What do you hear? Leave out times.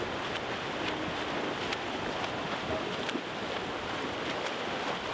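Several swimmers sprinting freestyle: a steady splashing and churning of water from their arm strokes and kicking.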